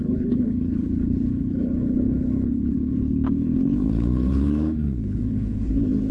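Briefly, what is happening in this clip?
Triumph Thruxton's parallel-twin engine under way, heard from the rider's seat.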